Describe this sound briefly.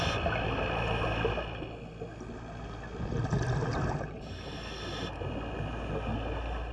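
Scuba diver breathing through a regulator underwater.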